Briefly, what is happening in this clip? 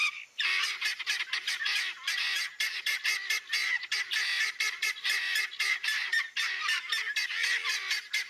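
Helmeted guinea fowl calling.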